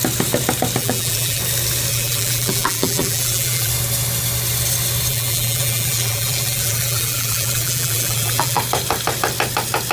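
Bathroom faucet running steadily into a sink while a plastic Elmer's School Glue bottle, partly filled with water to rinse out the glue, is shaken, sloshing in quick rhythmic bursts of about seven a second: at the start, briefly about two and a half seconds in, and again near the end.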